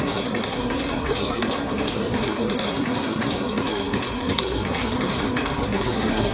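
Bahama 52-inch hugger ceiling fan running: a steady motor hum at one pitch under the airy rush of the spinning blades, with faint light clicks.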